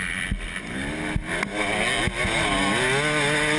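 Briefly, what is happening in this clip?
Motocross bike engine revving hard, its pitch climbing and dropping again and again as the rider accelerates, shifts and backs off through the corners.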